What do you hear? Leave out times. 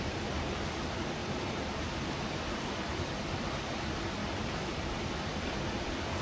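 Verzasca River whitewater rapids rushing steadily through a rock channel.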